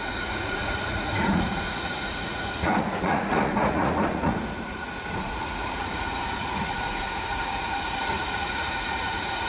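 BR Standard Class 4MT 2-6-0 steam locomotive hissing steam steadily, with a quick run of about seven exhaust chuffs, about four a second, some three seconds in.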